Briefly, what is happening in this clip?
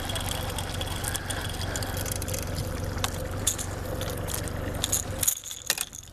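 Outboard motor idling with a steady low hum while a fishing reel is cranked in, playing a hooked snook to the boat, with light rattling and clicking of tackle.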